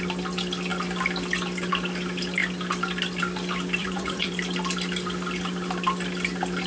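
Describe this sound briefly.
Saltwater aquarium running, faint: a steady low hum with quiet, irregular dripping and bubbling of circulating water.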